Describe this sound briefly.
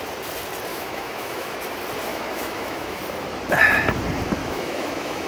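Steady wash of sea surf against the rocky shore mixed with wind, with a few light footsteps on rock and grass.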